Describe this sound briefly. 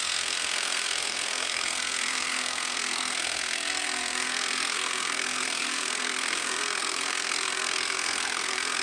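Power tool running steadily on a deep socket, spinning a rusty nut off the top mounting stud of a trailer's air spring (air bag).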